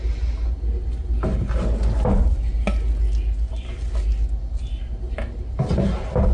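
Wooden spoon stirring and turning cooked moong dal khichdi in a pan, scraping and knocking against the pan, with sharper knocks about two seconds in and twice near the end.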